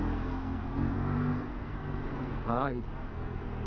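Aprilia RS 457's 457 cc parallel-twin engine pulling steadily under acceleration, with wind rush over the microphone. A short voice cuts in about three seconds in.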